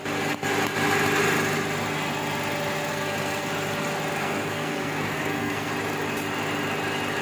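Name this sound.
baling machine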